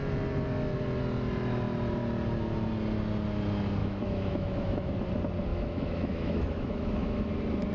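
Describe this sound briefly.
Yamaha MT-09 inline-three engine through a replica Akrapovic exhaust.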